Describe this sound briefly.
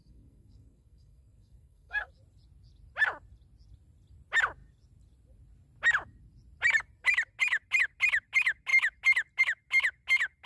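Grey francolin calling.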